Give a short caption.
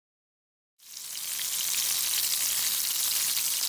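Batter-coated mushroom slices frying in hot oil in a pan, a dense sizzle full of fine crackles.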